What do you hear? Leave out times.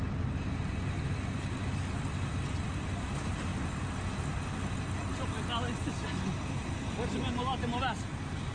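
Combine harvester engine running as a steady low rumble.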